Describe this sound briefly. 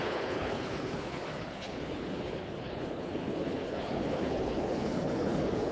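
Ocean surf breaking on a sandy beach, a steady wash that swells and eases, with wind buffeting the microphone.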